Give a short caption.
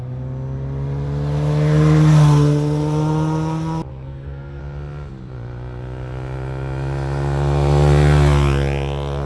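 Motorcycle engines passing one after another, revving up and down through gear changes as they take the bends, the pitch rising on acceleration and falling as each bike goes by. The sound changes abruptly several times as one bike's pass gives way to the next.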